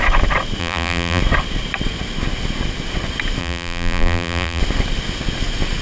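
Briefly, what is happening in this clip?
Mountain unicycle ridden over a dirt trail, heard from a camera worn by the rider.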